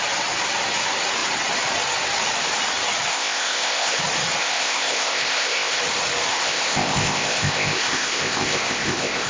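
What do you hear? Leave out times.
Horizontal log band saw running, its blade cutting lengthwise through a dense ironwood block with a steady hiss.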